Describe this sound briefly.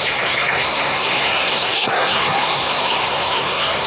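Songbirds singing over a steady outdoor hiss.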